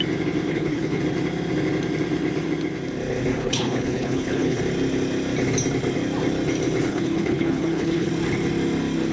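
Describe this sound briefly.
An engine running steadily at a constant speed, with a few light metallic clinks over it.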